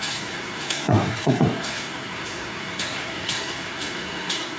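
Pellet mill with pin roller and milling comb running: a steady motor hum with sharp clicks about twice a second. About a second in, three heavy knocks follow close together.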